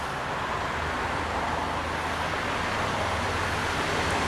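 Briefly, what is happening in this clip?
X72500 diesel railcar approaching and passing close by.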